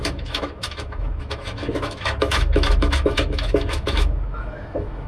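Bolt hardware being fitted and turned by hand against the wooden airframe: rubbing and scraping, with a quick run of small clicks in the middle.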